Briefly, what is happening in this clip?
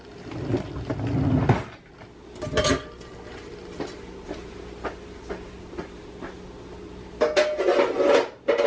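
Dishes and cutlery clinking and clattering as they are lifted out of a wire dish-drying rack to be put away, in several separate bursts with a few duller knocks among them.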